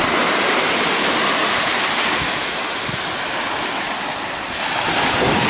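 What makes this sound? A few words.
ocean surf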